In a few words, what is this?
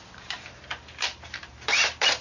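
drill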